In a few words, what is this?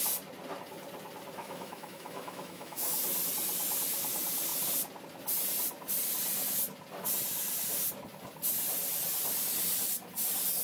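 spray gun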